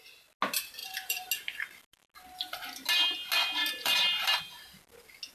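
Clinking of a steel plate as hands pack masala into red chillies: a sharp click about half a second in, light scraping and ticks, then two louder clinks with a short metallic ring past the middle.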